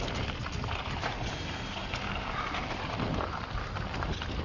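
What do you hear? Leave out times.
A mountain bike rolls fast over rough dirt singletrack: a steady rumble of tyres and trail noise, with frequent short rattles and knocks from the bike over bumps and wind buffeting the microphone.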